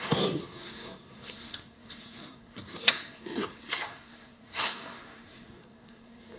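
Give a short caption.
Gloved hands mixing green onions with wet chili seasoning for green onion kimchi and packing them into stainless steel containers, a soft wet rustling and squishing.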